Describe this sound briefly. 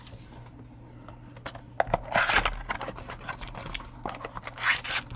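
The wrapping on a sealed baseball card box being torn open, crinkling and ripping in short, irregular bursts.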